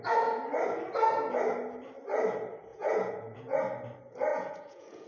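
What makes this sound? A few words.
dog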